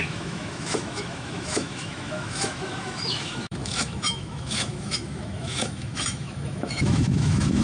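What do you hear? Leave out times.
Steel cleaver slicing lemongrass stalk on a wooden chopping board.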